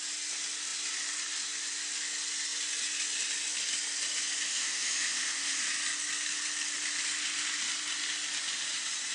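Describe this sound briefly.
Plarail toy train of the E653 series whirring along plastic track, its small battery motor and gears giving a steady high whir over a constant low hum.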